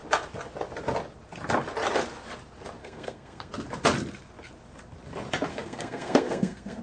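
Crinkling, rustling and knocking of a thin white plastic packaging tray being handled and lifted off a toy quadcopter drone. The sounds come in irregular bursts, with the sharpest knocks about three and a half seconds in and about six seconds in.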